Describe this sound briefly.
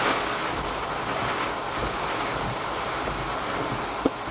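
Steady rushing noise of wind and rain, with wind buffeting the microphone.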